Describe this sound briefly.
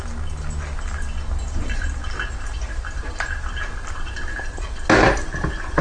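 Hot water poured in a thin, gentle stream from a gooseneck kettle onto wet coffee grounds in a Hario V60 paper filter, a soft steady trickle.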